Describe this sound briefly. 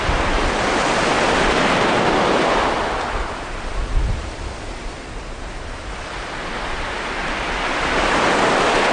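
Sea surf on a sand beach: two waves break and wash up the shore.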